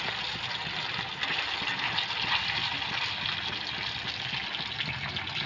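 Soya chaap pieces frying in hot mustard oil in a kadai: the oil sizzles and crackles steadily.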